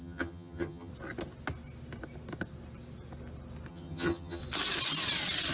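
Yellow cordless drill-driver backing out a door trim panel bolt: a few light clicks and a sharp knock as the bit is set on the bolt, then the driver whirs for about a second and a half, falling in pitch before it stops.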